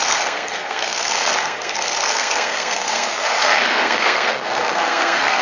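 Supercharged engine of a pulling truck idling, a dense mechanical clatter before the pull starts.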